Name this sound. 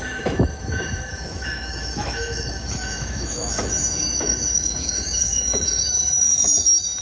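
commuter train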